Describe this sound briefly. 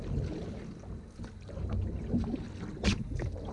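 Single-blade paddle strokes driving a sprint canoe.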